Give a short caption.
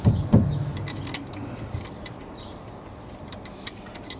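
Metal knocks and clinks of a car's front brake caliper and pads being handled and refitted by hand.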